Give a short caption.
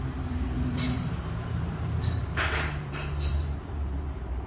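A steady low mechanical hum.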